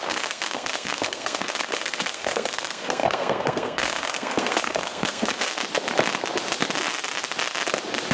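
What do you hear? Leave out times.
Many fireworks going off at once: a dense, continuous crackle of firecrackers and bangs from exploding rockets.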